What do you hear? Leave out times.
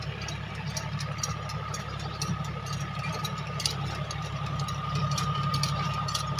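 John Deere tractor's diesel engine running steadily under load while it drives a rotavator through hard, dry soil, with a steady high whine over the engine hum and scattered clicks and rattles.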